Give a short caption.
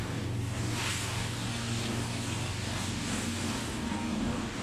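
Motorboat under way at speed: a steady low engine hum under the rush and splash of water against the hull, with wind buffeting the microphone.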